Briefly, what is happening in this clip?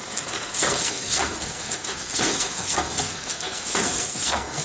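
Wire mesh welding machine running.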